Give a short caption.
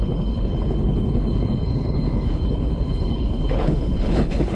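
Robinson R44 helicopter cabin in an engine-off autorotation descent: a steady, loud rumble of rotor and wind noise.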